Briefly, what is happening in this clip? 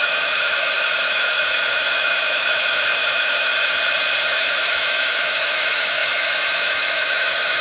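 Handheld craft heat gun blowing at full power, used to melt embossing powder: a loud, steady rush of air with a high motor whine. It cuts in abruptly as it is switched on.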